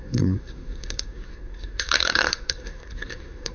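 Fabric top layer of a cloth mouse pad being ripped from its rubber base: one sharp, half-second tearing rasp about two seconds in, with light handling clicks around it.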